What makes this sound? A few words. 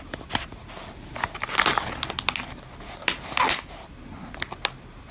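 plastic wrapper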